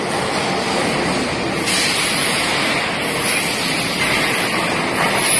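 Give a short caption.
Diapem 15-tonne electric overhead crane running with a steel coil on its hook, giving a steady, even rushing noise.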